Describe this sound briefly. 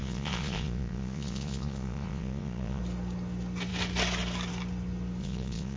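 Small rocks of filter media, zeolite and ceramic matrix, rattling and clattering in short bursts as they are scooped into a media bag, over a steady low hum.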